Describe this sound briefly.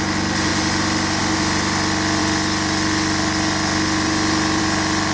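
Air compressor built from an FSO 1.6 car engine, driven by a 7.5 kW electric motor at about 1450 rpm, running steadily.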